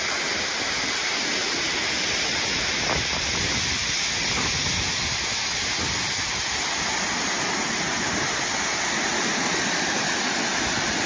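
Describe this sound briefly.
A waterfall pouring over tiered rock ledges and rushing through rocky cascades into a pool: a steady, even rush of falling water, with wind buffeting the microphone at times.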